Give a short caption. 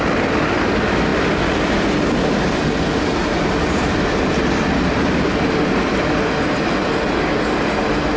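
A diesel freight train running past: a steady rumble of locomotive engines over the noise of rolling wheels on the rails.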